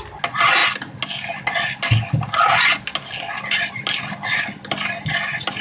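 A metal spoon stirring and scraping around a metal pot of hot milk, about two scraping strokes a second with a few sharp clinks against the pot. The milk is being stirred as the added lemon juice curdles it into chhena.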